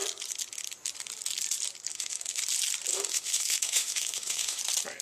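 A plastic wrapper and cardboard sleeve being worked off a cigar by hand: continuous, irregular crinkling and crackling with many sharp little clicks.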